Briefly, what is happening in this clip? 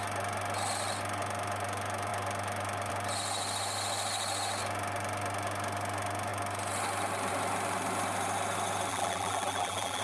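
Metal lathe running steadily with a constant low motor hum while the cutter turns a ball on a radius-turning attachment. A high squeal from the cutting comes and goes in short stretches, several times.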